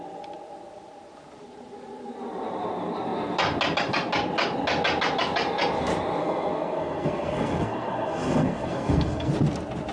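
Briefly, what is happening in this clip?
Handheld radio transceiver making noise: a steady droning tone.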